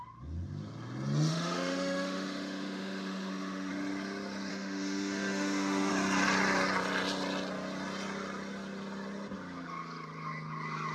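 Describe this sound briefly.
Lifted fourth-gen Ram pickup doing donuts: the engine is held at high revs while the tyres spin and scrub on concrete.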